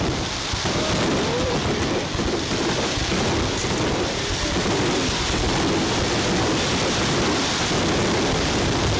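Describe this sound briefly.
Rapid-fire barrage of aerial firework shells bursting one on another, merging into a continuous rumble with crackle, loud enough to overload the recording.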